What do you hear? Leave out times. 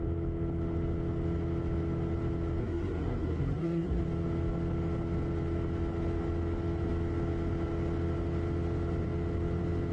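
Small boat's outboard motor running at a steady throttle, a constant drone that holds one pitch throughout.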